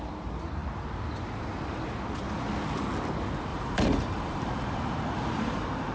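A car door slammed shut once, a single sharp bang about three and a half seconds in, over a steady low rumble.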